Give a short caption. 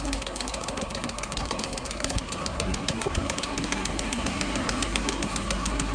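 Compact tractor engine running steadily while driving over tilled ground, with a rapid clattering tick over a low hum.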